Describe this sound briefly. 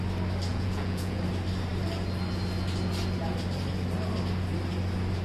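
A newborn baby gives a few faint, short cries as the BCG vaccine is slowly injected into her skin. The cries sit over a steady low hum.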